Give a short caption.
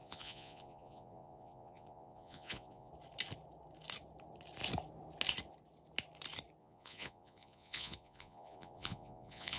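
Thick slime being pulled out of thin plastic tubs.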